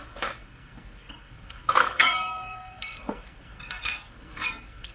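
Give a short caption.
Irregular sharp metallic clinks and taps of steel engine parts and hand tools being handled, as push rods are fitted into a truck diesel engine's cylinder head.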